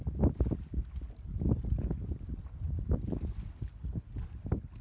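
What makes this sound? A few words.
wind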